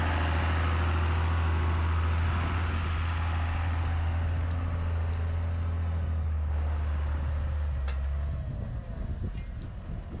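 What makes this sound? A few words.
tractor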